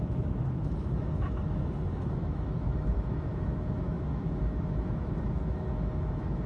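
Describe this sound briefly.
Airbus A220 cabin noise during takeoff: its Pratt & Whitney PW1500G geared turbofan engines at takeoff power, heard over the wing as a loud, steady, deep rumble with faint steady tones above it.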